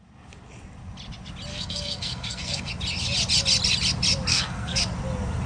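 Baya weavers chattering: a rapid run of high, dry chips that fades in at the start, thickens, and breaks off about four and a half seconds in. Softer short whistled notes sound lower underneath.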